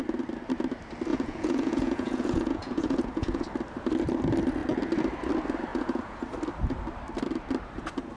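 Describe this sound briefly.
Steady city street traffic noise, with scattered clicks and rattles over it.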